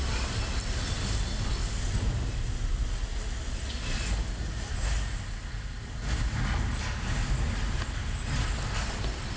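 Steady rain hiss over a low rumble, picked up by a security camera's microphone.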